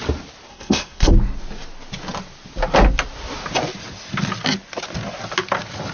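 Handling noises: objects being picked up and set down, a series of knocks and clatters with the loudest thumps about a second in and about three seconds in.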